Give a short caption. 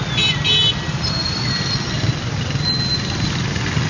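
Busy street traffic dominated by motorbikes, a steady engine and tyre rumble.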